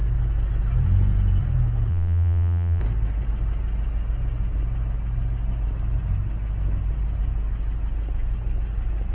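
Car engine running at idle: a steady low rumble that swells briefly about half a second in, then settles.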